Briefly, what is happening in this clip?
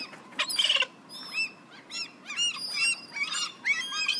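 A flock of gulls calling.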